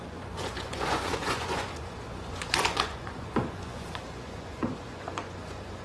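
Plastic snack bag crinkling as baked pea crisps are poured out of it onto a plate, followed by a few separate sharp clicks and knocks.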